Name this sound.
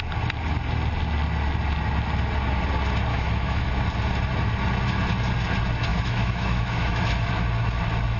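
car engine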